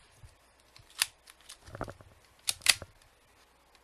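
Cheap Chinese plastic spring airsoft pistol (Kang Nam, Beretta-style) being loaded and cocked by hand: four sharp plastic clicks and snaps, the last two close together near the end.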